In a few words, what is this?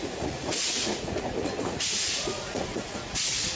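steam locomotive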